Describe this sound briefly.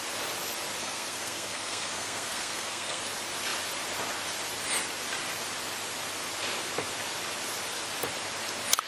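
Steady hiss of background noise during a gap in speech, with a few faint, short ticks scattered through it.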